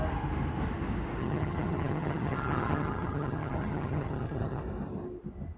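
Keikyu 600 series electric train pulling into the platform: loud rolling and wheel noise with a brief whine about two and a half seconds in. The noise falls away quickly about five seconds in.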